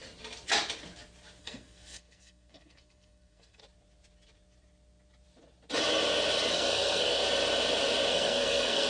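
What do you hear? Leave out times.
Bandsaw cutting through a wooden board.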